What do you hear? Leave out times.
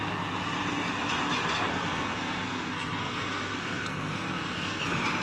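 Diesel engine of heavy machinery running steadily, with a few light metal clinks.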